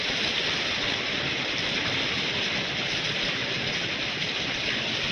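Steady rain falling on a wet street, an even hiss that cuts in abruptly and holds level.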